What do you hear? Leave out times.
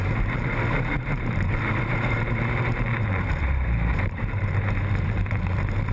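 Racing quad's engine heard from a camera mounted on the machine, revving up and down under hard throttle.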